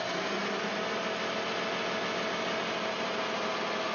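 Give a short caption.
Radio-controlled construction model machines running, their motors giving a steady mechanical whine whose tones shift as they work.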